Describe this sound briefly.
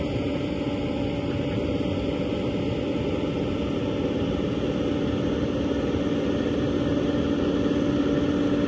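Hitachi EX200-3 crawler excavator's diesel engine running steadily.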